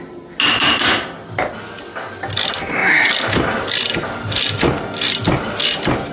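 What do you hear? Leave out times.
Ratchet handle turning the forcing screw of a hub puller that presses an ATV's rear wheel hub off its axle.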